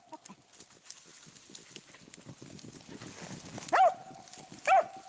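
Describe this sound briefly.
Beagles barking in short, pitched yelps.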